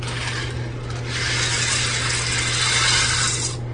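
Dry pasta shells poured from a cardboard box into a pot of water: a rattling, rushing pour that swells about a second in and stops shortly before the end, over a steady low hum.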